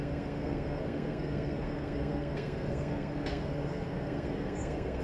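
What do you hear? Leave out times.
Electric commuter train running at speed, heard from inside the carriage: a steady rumble of wheels on rail with a steady motor whine and scattered light clicks.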